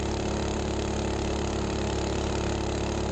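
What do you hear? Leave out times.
Minibike engine running at a steady cruise while riding, its note holding nearly constant pitch.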